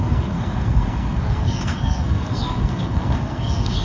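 Birds chirping several times, short sliding high calls in the middle and again near the end, over a steady low rumble.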